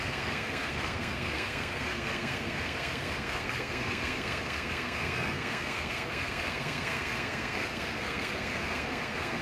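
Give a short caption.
Indian Railways freight train of open-top box wagons rolling steadily past on broad-gauge track: a continuous rumble of wagon wheels on the rails with a steady high hiss over it.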